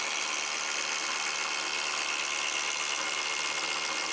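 DeWalt DCF840 20V brushless cordless impact driver boring a 3/4-inch Speedbor spade bit into pressure-treated 4x4 lumber, its motor and hammer mechanism running hard and steadily under load. The tool stops abruptly at the end.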